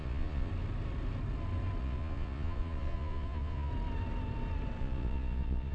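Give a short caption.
RC scale truck running, its electric motor and gears giving a steady whine that drifts slowly lower in pitch, over a constant low noise.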